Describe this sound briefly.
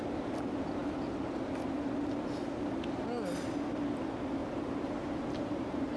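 A person eating noodles with chopsticks over a steady low background hum: a few light clicks of metal chopsticks on a steel bowl and several short slurps of noodles.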